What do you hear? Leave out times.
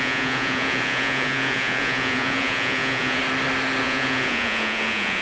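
Model electric plane's motor and propeller, heard from just behind the propeller, running with a loud steady whine over a constant rush of wind.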